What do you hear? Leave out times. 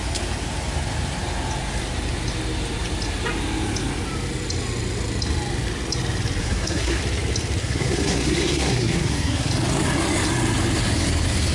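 Road traffic: cars passing with a steady low rumble.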